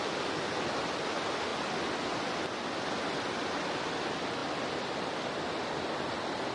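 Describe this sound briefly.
Steady rushing noise of running water.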